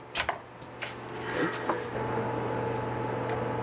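A few light clicks in the first second, then a steady electric machine hum with a low drone and a couple of held higher tones, growing louder about two seconds in and holding steady.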